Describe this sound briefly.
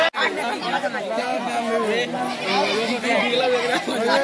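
Many voices talking at once: a crowd of students chattering.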